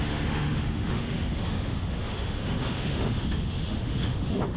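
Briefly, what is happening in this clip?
Heavy wind buffeting on the microphone of a camera moving at racing speed with inline skaters, over a steady low rumble of skate wheels on asphalt, with a few short clicks scattered through it.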